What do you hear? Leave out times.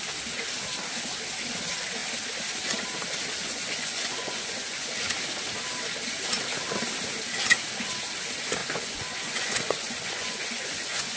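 Thin bamboo strips clicking and rustling as a fish-trap basket is woven by hand: irregular sharp ticks and taps of varying loudness over a steady hiss.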